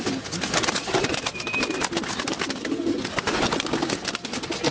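Domestic racing pigeons cooing in their loft, low repeated coos, over frequent short clicks and rustles as the birds move and are handled.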